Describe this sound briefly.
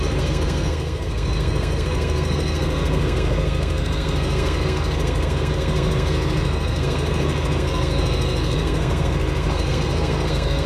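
Light helicopter's engine and rotor running steadily in cruise flight, heard from inside the cabin as a loud, constant drone.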